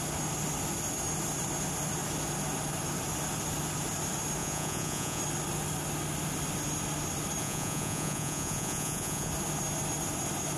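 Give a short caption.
Jet airliner running steadily on the apron, a continuous rushing noise with a high turbine whine over it and no sudden changes.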